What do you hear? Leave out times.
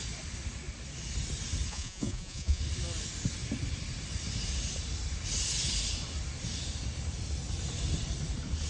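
A 15-inch gauge steam locomotive pulling a train of coaches, heard from aboard a coach.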